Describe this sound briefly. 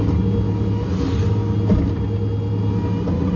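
Cat 305.5E2 mini excavator's diesel engine running steadily under hydraulic load while digging, with a few short knocks.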